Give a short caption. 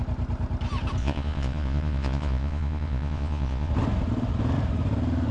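Scattered small clicks and knocks.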